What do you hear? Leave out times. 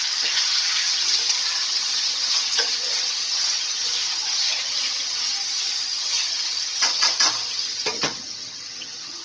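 Raw chicken pieces sizzling in hot oil in a non-stick frying pan as they are stirred with a spatula, the sizzle slowly fading.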